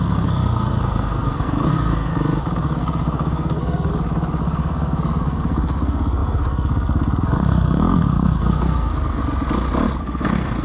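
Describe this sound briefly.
Dirt bike engine running steadily under way.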